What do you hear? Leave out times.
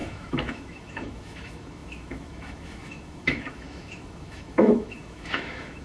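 Light metallic clicks and taps from the labyrinth seal and pusher being pressed onto the lathe spindle by the tailstock.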